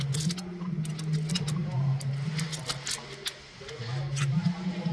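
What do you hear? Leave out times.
Irregular small clicks and taps of a plastic opening pick working around the frame of a cracked iPhone 11 as the display is pried loose, over a low hum that comes and goes.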